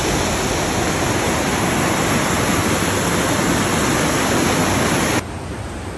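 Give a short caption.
River in flood, swollen over its banks, its fast water rushing in a steady, loud noise.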